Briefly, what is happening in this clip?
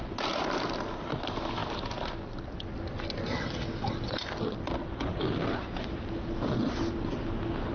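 A person eating cereal from a plastic container: a metal spoon scraping and clicking against the plastic, and crunchy chewing, in irregular clicks and crackles over a faint steady hum.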